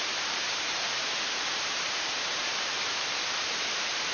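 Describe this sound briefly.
Steady, unchanging static hiss with no swells or separate sounds in it.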